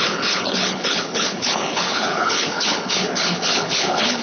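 Small brush scrubbing a scooter carburetor's metal body, wet with cleaning fluid: a run of quick, irregular rubbing strokes.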